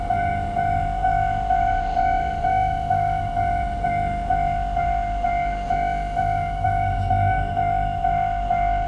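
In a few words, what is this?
crossing bell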